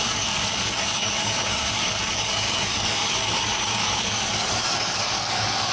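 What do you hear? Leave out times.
Water and compressed air spraying under pressure out of an Ingersoll Rand air compressor tank's drain valve.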